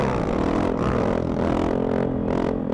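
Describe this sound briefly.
Motorcycle engines running hard, the pitch climbing under acceleration and dropping back at each gear change or throttle lift, with wind rushing over the microphone.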